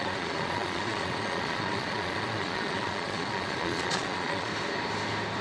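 Steady mechanical hum of supermarket refrigeration and ventilation, from an open refrigerated meat display case and the store's air handling, with a constant low drone and faint steady whine. A single light click about four seconds in.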